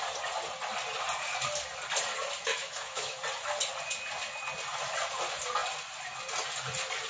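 Tap water running into a metal rice pot being scrubbed and rinsed by hand with plain water, with frequent small clicks and knocks of the pot against the sink.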